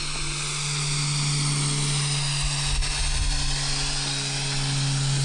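Air hissing steadily out of an off-road tire's valve as the tire is aired down for the trail, over a steady low hum.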